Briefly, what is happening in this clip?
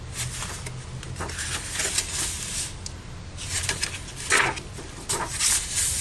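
Paper pages of a hardcover sketchbook being turned and flipped by hand: a run of soft rustles and swishes.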